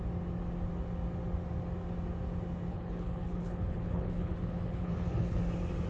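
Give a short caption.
Mercedes A-Class heard from inside the cabin while driving: steady engine drone at constant revs over the rumble of tyres and road.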